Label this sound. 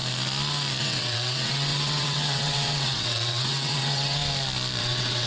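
chainsaw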